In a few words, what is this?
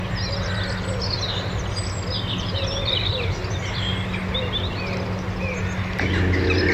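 birds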